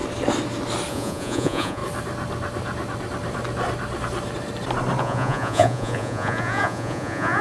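A Boxer bitch panting while whelping, with newborn puppies giving a couple of short, high squeaking cries near the end.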